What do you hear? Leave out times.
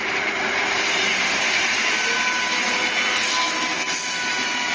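Steam-powered circular saw bench, belt-driven by a 1903 Burrell single-cylinder traction engine, cutting timber: a steady buzzing rasp of the blade in the wood, with a few sharp knocks.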